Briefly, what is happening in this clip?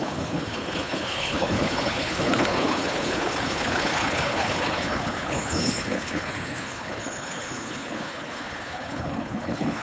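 Road traffic: a continuous rumble of motor vehicles passing, swelling and fading.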